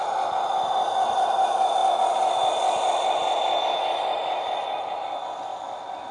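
Sound-fitted model Class 66 diesel locomotive playing its DCC diesel engine sound through a 25x25x7 megabass speaker as it runs past, a steady drone with a thin high whine over it. It fades over the last couple of seconds as the locomotive moves away.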